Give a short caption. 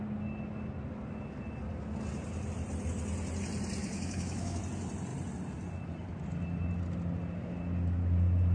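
Diesel engine of a Gontijo intercity coach running as the bus moves off.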